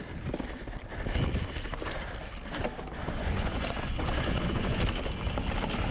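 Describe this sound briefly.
Mountain bike riding fast down a rooty forest singletrack: continuous tyre and trail rumble.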